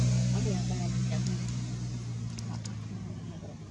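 A motor vehicle engine's steady low hum, fading gradually as the vehicle moves away. Faint wavering squeaky calls come over it in the first second or two.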